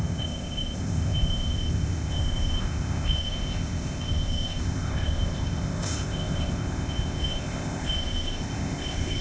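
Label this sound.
road roller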